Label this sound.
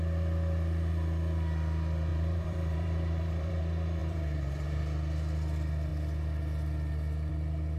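lawn mower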